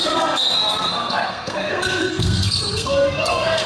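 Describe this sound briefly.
Players and crowd shouting over a basketball bouncing on the gym floor as a high school game's clock runs out.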